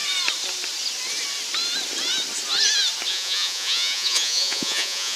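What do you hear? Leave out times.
Distant shouting and calling from players and spectators on an open football field, many short high calls overlapping one after another.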